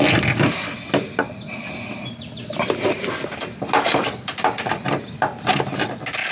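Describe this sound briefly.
Hand socket ratchet clicking as it drives a hex bolt up into a 3/8-inch T-nut through the van floor.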